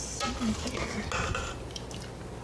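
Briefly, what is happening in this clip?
Metal serving spoon stirring in a stainless steel Instant Pot inner pot, with irregular scrapes and clinks against the pot's sides.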